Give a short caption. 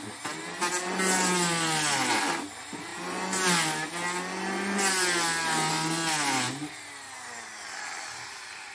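Electric hand planer cutting along a wooden boat plank, its motor pitch dipping and recovering again and again as the blades bite into the wood on each pass.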